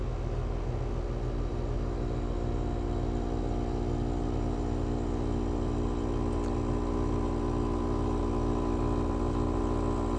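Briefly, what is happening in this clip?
Air-conditioner condensing unit with compressor and condenser fan running, a steady hum.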